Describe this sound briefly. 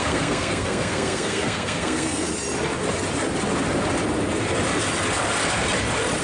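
Loaded steel hopper cars of a rock train rolling past close by through a curved wye. The wheels squeal against the rail, and the trucks click over the rail joints.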